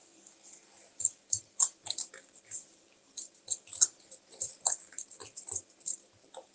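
A metal utensil stirring flour into a wet batter in a Pyrex glass bowl, with soft, irregular clinks and scrapes against the glass. They start about half a second in and die away near the end.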